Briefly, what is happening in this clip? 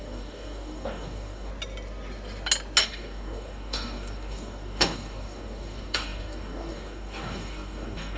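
Metal serving tongs and utensils clinking against chafing dishes, trays and plates at a buffet, in scattered sharp clatters.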